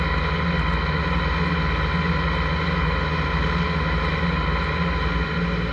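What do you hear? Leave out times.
A 1983 Honda GL1100 Gold Wing's flat-four engine running at a steady road speed, with wind and tyre noise from a handlebar-mounted camera.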